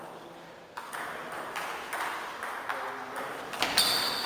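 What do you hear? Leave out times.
Table tennis rally: the celluloid ball clicking back and forth off the rubber bats and the table top.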